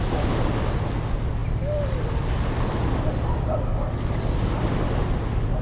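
Sea waves washing on a shore with wind, a steady rushing sound with a low rumble underneath.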